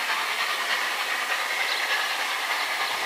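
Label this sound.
steam locomotive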